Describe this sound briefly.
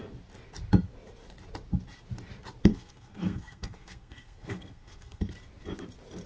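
Slime being kneaded and squashed by hand against the bottom of a glass baking dish.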